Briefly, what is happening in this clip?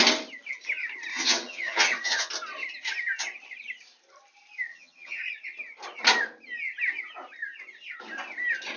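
Chickens clucking and calling, with many short overlapping calls and bursts of rustling noise among them.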